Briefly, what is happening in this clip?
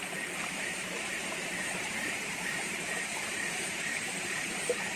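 Shallow stream running steadily over rock: an even rushing of water.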